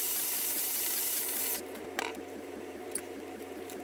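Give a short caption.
Cordless drill running steadily, spinning a bolt to wind enamelled copper wire into an electromagnet coil.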